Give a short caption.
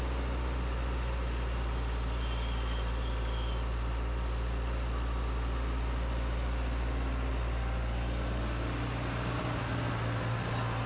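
Hitachi 120 excavator's diesel engine running steadily as it works.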